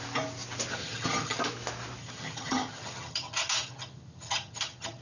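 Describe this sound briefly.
Metal parts and hand tools clinking and clattering as a Toyota Prius hybrid battery pack is handled.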